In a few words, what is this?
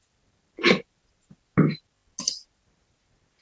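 breathing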